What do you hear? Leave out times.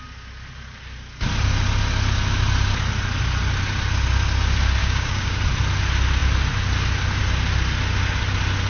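Caterpillar telehandler's diesel engine running steadily with a heavy low rumble as it lifts a load on its forks.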